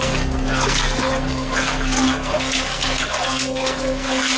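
Feet wading through shallow water on a flooded mine tunnel floor, with irregular splashing and sloshing throughout, over a steady low hum.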